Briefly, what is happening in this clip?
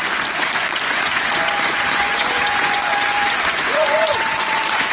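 Large theatre audience applauding, a dense, steady clapping that keeps an even level throughout.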